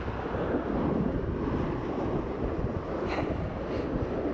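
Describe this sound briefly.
Sea waves surging and splashing against a concrete sea wall.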